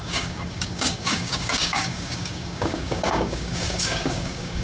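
Sharp plastic and metal clicks and knocks of a wiring connector being pried off its bracket under a car's engine. A handful of separate clicks, with a quick cluster just before two seconds in.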